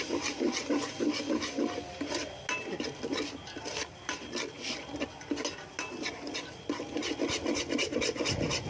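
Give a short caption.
A spoon stirring and scraping a thick mixture around a large aluminium cooking pot, in rapid repeated strokes with clicks of the spoon against the pot.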